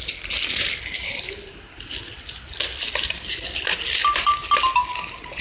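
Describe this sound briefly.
Plastic packaging bag crinkling and rustling in the hands in irregular bursts, with small handling clicks.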